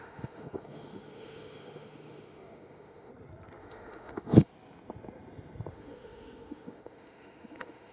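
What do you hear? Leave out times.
Podenco hounds giving tongue in the scrub.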